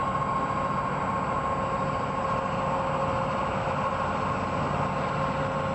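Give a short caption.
Combine harvester at work, its engine and machinery running as a steady drone with an even whine over it.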